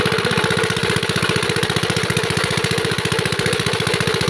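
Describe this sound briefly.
Small single-cylinder Chinese diesel engine driving an irrigation water pump, catching after hand-cranking.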